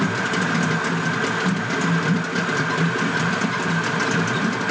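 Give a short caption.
Spirit 20 HP two-stroke outboard motor running steadily on a test stand with its cowling off, with an even mechanical chatter.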